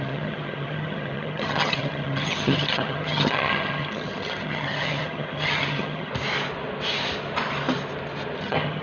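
Hands handling small painted craft pieces and paper on a cutting mat: a few sharp knocks and clicks as pieces are picked up and set down, and rustling as paper is slid aside, over a steady low hum.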